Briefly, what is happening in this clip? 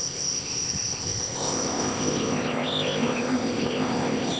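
Insects buzzing with a steady high whine, with short bird chirps scattered through.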